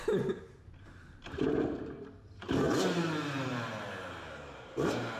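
Yamaha YZ85 85cc two-stroke dirt bike engine revved in three short throttle blips. Each rev falls back in pitch as it dies down, and the second one is the loudest.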